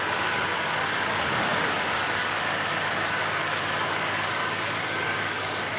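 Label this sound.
ambient noise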